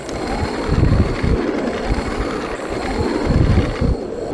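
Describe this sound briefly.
Shopping-cart wheels rolling and rattling over hard ground.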